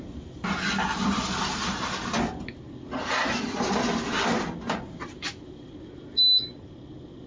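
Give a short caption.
Wire-rack trays being slid into a Cosori food dehydrator, with a run of short scraping rattles.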